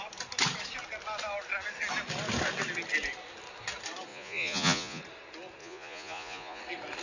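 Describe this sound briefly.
Hard plastic baby toys clattering and knocking against each other and a plastic storage box as they are handled and rummaged through. Four sharper knocks stand out among the lighter rattling.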